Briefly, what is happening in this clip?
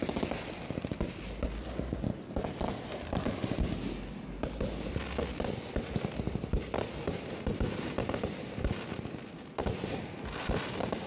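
Aerial fireworks bursting overhead.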